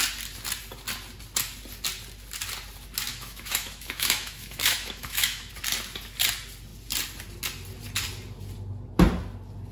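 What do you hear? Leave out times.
Salt and pepper grinder being turned.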